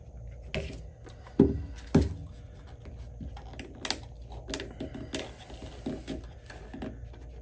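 Tabletop handling sounds: a click, then two sharp knocks about one and a half seconds in, followed by light clicks and rustles as the edge guard is pressed and worked onto the paddle's rim.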